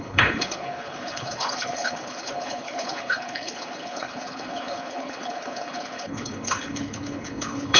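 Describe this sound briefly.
Wire whisk beating a thin liquid batter in a glass bowl: quick clinks of the tines against the glass with sloshing liquid.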